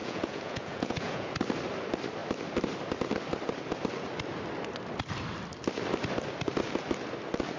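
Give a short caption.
Professional firework display firing continuously: aerial shells launching and bursting in a dense, rapid run of bangs and crackle.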